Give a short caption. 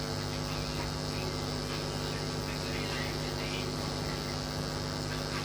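Steady electrical mains hum, with only faint, light scrapes and taps from a wooden rolling pin rolling dough on a marble board.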